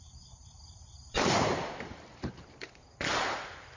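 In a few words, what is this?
gunshot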